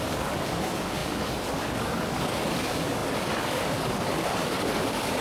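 Steady rushing and splashing of water in a polar bear pool, a little louder near the middle and end.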